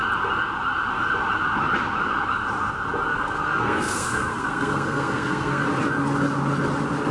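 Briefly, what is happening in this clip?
Vintage R1-9 subway train running along the station platform.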